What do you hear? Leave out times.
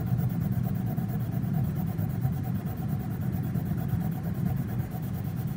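Graphite pencil lead (2B, in a lead holder) scratching steadily on drawing paper in quick back-and-forth shading strokes, pressed hard to lay down the darkest value the lead will give.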